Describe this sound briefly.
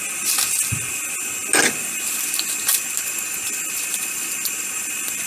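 Metal spoon clinking and scraping against a steel pot of boiling water as salt, bay leaves and black peppercorns are tipped in and stirred, over a steady hiss.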